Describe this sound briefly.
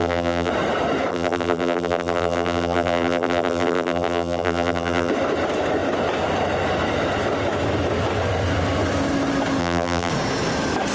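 Amtrak Downeaster passenger train coming through a station.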